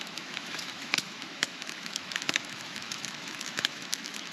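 Open campfire crackling with frequent, irregular sharp pops as paper burns in it.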